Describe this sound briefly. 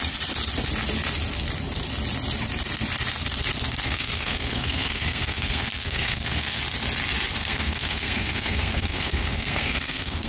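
Bánh xèo, a thin rice-flour and turmeric crêpe, frying in oil in a non-stick skillet.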